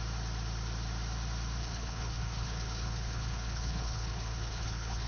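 Nissan RB straight-six engine idling steadily, turning its newly fitted GM 140-amp alternator.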